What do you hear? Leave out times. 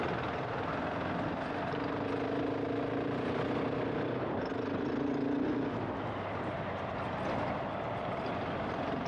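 GasGas ES700 enduro motorcycle's single-cylinder four-stroke engine running as the bike is ridden off-road, its note swelling and holding steady in three long stretches and easing between them, over a constant rush of riding noise.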